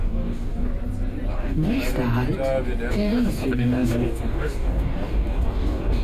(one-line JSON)
{"title": "Theresienwiese, 慕尼黑德國 - U bahn", "date": "2014-05-06 21:25:00", "description": "Line U5, from Hauptbahnhof station to Theresienwiese station", "latitude": "48.14", "longitude": "11.55", "altitude": "524", "timezone": "Europe/Berlin"}